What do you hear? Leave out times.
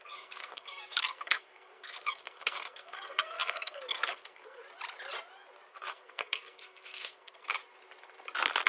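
Plastic wheel arch liner being worked loose by hand: scattered clicks and taps of screws, clips and tools.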